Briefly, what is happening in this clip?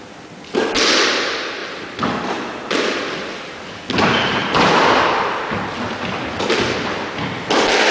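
Squash rally.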